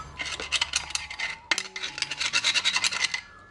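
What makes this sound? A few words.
metal scraping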